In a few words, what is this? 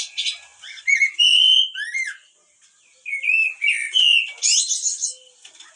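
blackbird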